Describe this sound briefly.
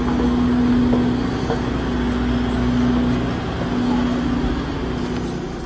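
Diesel engines of parked tour buses idling.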